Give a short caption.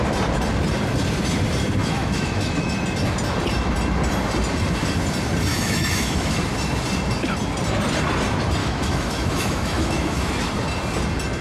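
Freight train of tank cars rolling slowly past, its steel wheels rumbling on the rails.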